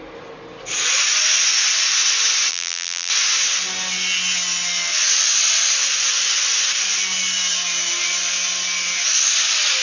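Small high-speed rotary power tool cutting a slot across the brass piston's pin, running steadily for about ten seconds, then switched off and winding down in pitch before stopping.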